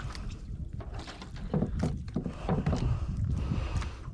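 Water splashing and sloshing against the hull of a small outrigger boat, with a few sharper hits about one and a half to two and a half seconds in.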